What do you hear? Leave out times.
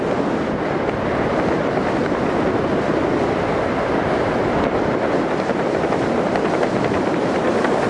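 Steady wind rushing over a helmet-mounted camera's microphone as a skydiver glides under an open parachute canopy.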